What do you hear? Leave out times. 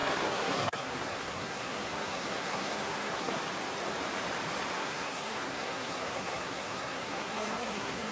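Steady rushing of fast-flowing floodwater.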